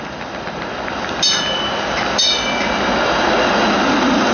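TTC CLRV streetcar rolling along street track, its rumble growing louder as it comes close and passes. Two brief high-pitched squeals of steel wheels on the rails cut in about a second and a half and two and a half seconds in.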